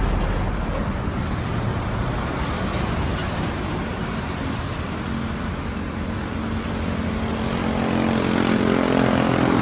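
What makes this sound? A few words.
traffic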